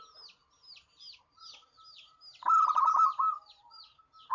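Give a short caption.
Zebra dove (perkutut) cooing.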